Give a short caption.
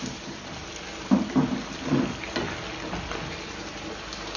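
Chicken pieces and thickened sauce sizzling in a frying pan while they are stirred, a steady hiss broken by a few knocks and scrapes of utensils against the pan.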